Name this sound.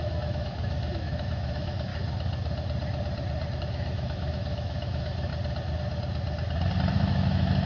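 motorcycle engine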